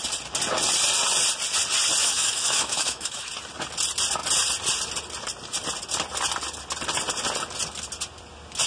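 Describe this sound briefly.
A clear plastic zipper bag crinkles and rustles as a hand pulls marinated chicken drumsticks out of it and sets them on a foil-lined tray, with the foil crinkling too. Irregular rustles and clicks run throughout.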